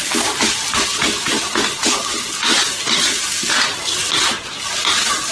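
Wooden spatula scraping and knocking against a metal wok about twice a second, stir-frying fried rice, over the steady sizzle of the rice frying.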